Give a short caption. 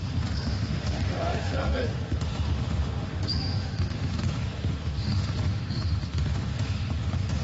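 Several basketballs being dribbled at once on a sports-hall floor, a steady, overlapping patter of bounces. Voices come and go in the background.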